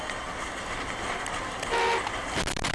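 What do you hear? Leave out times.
Road traffic noise as heard in a car.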